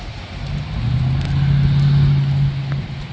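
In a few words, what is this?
vehicle engine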